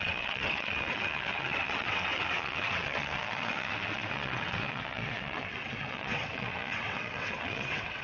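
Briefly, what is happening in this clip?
Mahindra Bolero pickup's engine running as the vehicle pulls away and drives a round on a gravel track.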